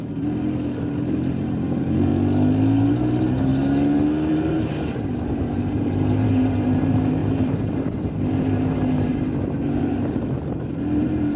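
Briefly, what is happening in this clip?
The 250 cc single-cylinder two-stroke engine of a 1967 Pannonia P10 motorcycle running under way, its pitch rising and falling with the throttle.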